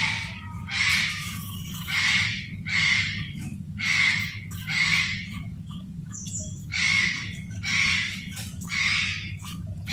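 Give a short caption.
A chital (spotted deer) fawn sucking milk from a plastic feeding bottle.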